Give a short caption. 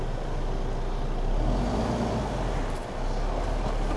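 Steady diesel engine hum of an idling lorry, heard from inside the cab, with a forklift working close by.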